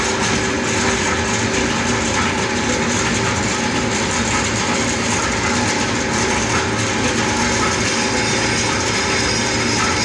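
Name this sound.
lathe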